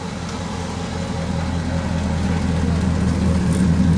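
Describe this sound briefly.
Vehicle engines running slowly and steadily.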